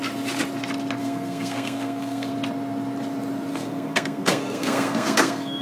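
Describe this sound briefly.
Photocopier standing by with a steady hum.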